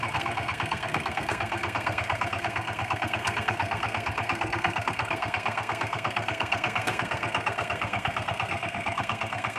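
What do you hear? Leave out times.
VST Shakti 130 DI power tiller's single-cylinder diesel engine running steadily with a fast, even beat while its rotary tiller works the soil.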